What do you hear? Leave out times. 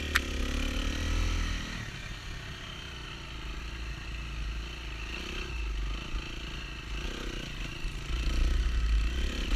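Dirt bike engine running along a trail, its revs rising and falling over a heavy low rumble.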